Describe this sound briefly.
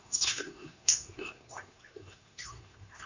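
Two people eating fuchka (pani puri): a steady run of irregular crisp crunches as the hollow puris break, with wet chewing and the clink and splash of puris dipped into bowls of spiced water.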